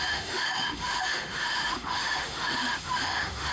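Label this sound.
metal rubbing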